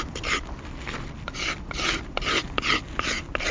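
A Mora knife blade scraping the factory lacquer off the wooden handle of a Juco 400 g hatchet, in about ten quick, rhythmic strokes, roughly two or three a second, that stop just before the end.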